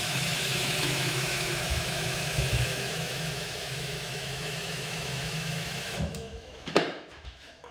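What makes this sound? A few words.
water tap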